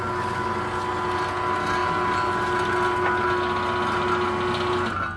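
Electric sliding-gate opener motor running with a steady whine, driving the cantilever gate closed along its roller chain. It cuts off sharply about five seconds in, as the closing magnet reaches the limit sensor and stops the motor.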